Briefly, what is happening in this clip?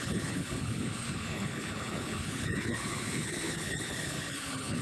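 Skystars Angela145 cinewhoop FPV drone's motors and propellers whining, heard close up from the drone's own camera, the pitch rising and falling with throttle.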